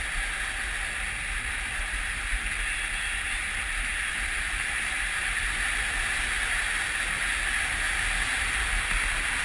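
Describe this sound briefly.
Luge sled runners hissing over the ice of the track at speed, with wind rushing over the microphone.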